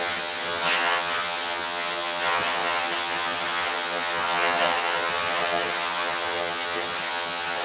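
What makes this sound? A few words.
water splashing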